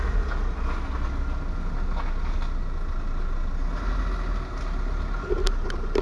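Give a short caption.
Water heating toward the boil in a steel cup on a Notkocher 71 emergency stove, a faint hiss over a steady low rumble.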